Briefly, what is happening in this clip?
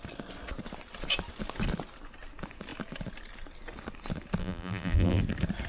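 72-volt electric downhill mountain bike ridden fast over a rough grass and dirt trail: irregular knocking and rattling of the frame, chain and tyres over the bumps.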